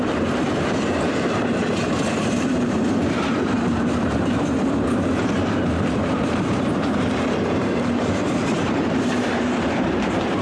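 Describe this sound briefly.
Canadian National double-stack intermodal freight train passing close by: a loud, steady rumble of container well cars, their steel wheels rolling on the rails.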